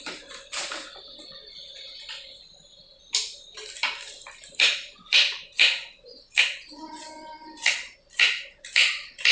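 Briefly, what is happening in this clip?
Knife chopping on a cutting board.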